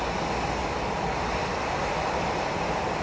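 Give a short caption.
Steady low rumble of the distant CFM56 engines of an Airbus A319-111 on final approach, mixed with wind buffeting the microphone.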